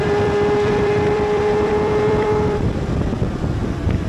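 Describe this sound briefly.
1000 cc superbike engine at racing speed: its note climbs steadily under hard acceleration.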